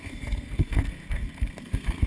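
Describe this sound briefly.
Two-stroke enduro dirt bike, a KTM 200 XC, riding a rough rocky trail, the engine revving up and down with the throttle.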